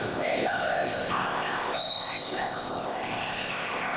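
Basketball dribbled on a hardwood gym floor, with sneakers squeaking as players move, in a large echoing gym.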